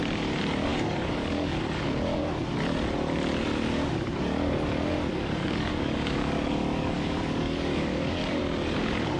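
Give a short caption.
Dual-sport motorcycle engine running under constantly changing throttle, its pitch rising and falling as the bike works along a rutted dirt trail.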